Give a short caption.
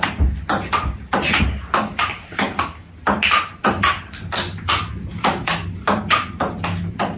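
Table tennis rally.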